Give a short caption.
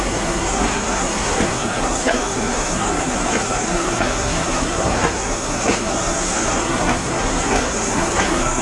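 Double-decker passenger coaches rolling slowly past as the train pulls out: a steady rumble of steel wheels on rail, with frequent sharp clicks and clacks as the wheels cross rail joints.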